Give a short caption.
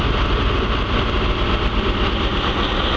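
Class 43 HST power car's MTU V16 diesel engine running steadily at the platform.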